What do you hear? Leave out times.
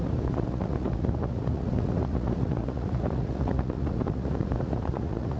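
Wind buffeting the microphone of a camera on a car driving at road speed, with road noise beneath: a steady low noise that does not change.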